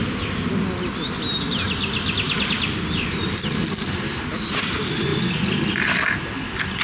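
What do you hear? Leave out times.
Pond-side outdoor ambience with insects.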